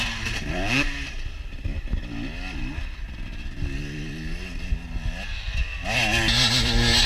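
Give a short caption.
KTM 250 EXC two-stroke dirt bike being ridden around the track at a distance, its engine revving up and falling back again and again as it works through the gears.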